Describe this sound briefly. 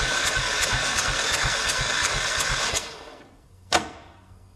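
A few sharp clicks.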